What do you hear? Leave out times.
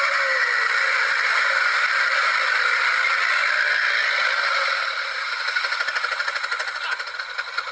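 Truck engine running and revving as it works through deep mud, its pitch wavering up and down.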